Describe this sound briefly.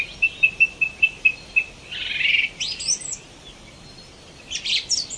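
Several birds calling and singing: a varied mix of whistled notes and chirps over a faint steady background.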